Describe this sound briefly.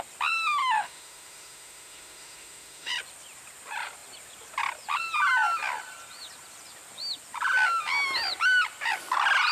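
Sarus cranes calling.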